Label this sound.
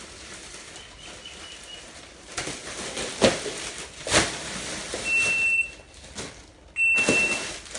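barcode scanner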